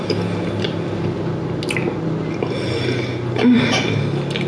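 Close-miked mouth sounds of someone chewing a soft, creamy mouthful of loaded potato casserole, with small wet clicks and smacks. A brief louder hum or smack comes just before three and a half seconds in.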